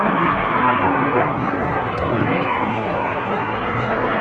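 Loud, steady jet engine noise from Blue Angels F/A-18 Hornets flying overhead in close formation.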